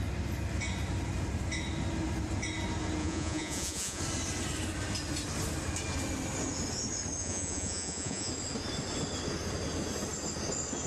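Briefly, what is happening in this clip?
Amtrak passenger train pulling through the station.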